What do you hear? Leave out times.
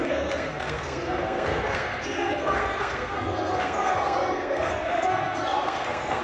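Basketball being dribbled on a hardwood gym floor during live play, under continuous shouting and chatter from players and spectators, echoing in a large gymnasium.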